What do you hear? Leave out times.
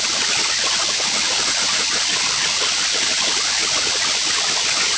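Steady 9003 Hz sine-wave test tone: one unbroken, high-pitched pure tone that does not change.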